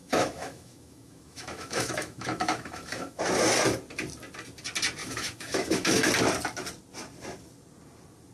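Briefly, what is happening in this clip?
Plastic circular-track cat toy rattling and scraping in irregular bursts as cats paw at the mouse inside it through the slots in its rim.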